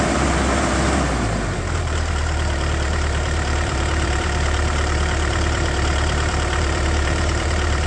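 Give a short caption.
Komatsu PC138US-10 excavator's four-cylinder diesel engine running steadily, heard up close at the open engine compartment.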